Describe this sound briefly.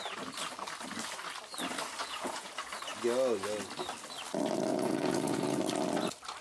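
Water poured from a bucket into a plastic basin in four long pours, the last one deeper in tone. A short call from the farmyard fowl comes between the third and fourth pours.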